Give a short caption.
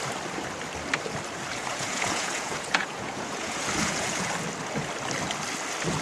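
River water sloshing and splashing against the side of a boat and through a landing net holding a salmon, a steady wash that swells and fades.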